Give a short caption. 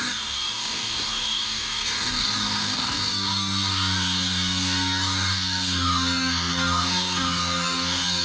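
Electric grinder running against metal with a steady high whine, grinding parts down to the same length.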